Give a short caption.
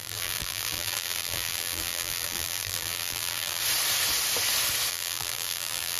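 Raw shrimp, marinated with egg white and starch, sizzling steadily in hot oil in a metal wok as they are stir-fried, with a few light clicks of the utensils against the wok.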